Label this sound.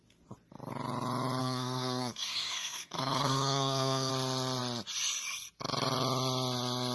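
dog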